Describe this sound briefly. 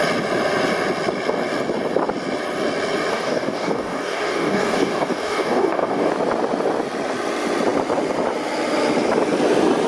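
Challenger MT765B tracked tractor's CAT C9 ACERT turbocharged six-cylinder diesel running steadily under ploughing load at about 1650–1700 rpm, with a steady high whine over the engine and the noise of the tracks and turning soil.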